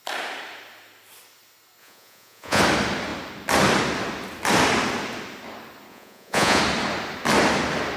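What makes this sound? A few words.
drill team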